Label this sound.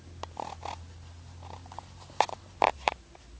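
marker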